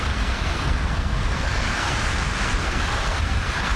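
Wind buffeting the microphone in a heavy, steady rumble, over the wash of small sea waves breaking on the shore.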